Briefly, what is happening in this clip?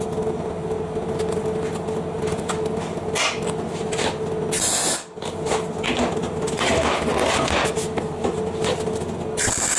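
MIG welder laying short welds on steel box-section tube: bursts of steady arc crackle and hiss.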